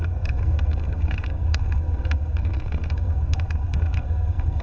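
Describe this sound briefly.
Piper Warrior's four-cylinder Lycoming engine and propeller running steadily at low power while the plane taxis, heard inside the cockpit as a deep, even drone. Irregular crackling clicks run over it.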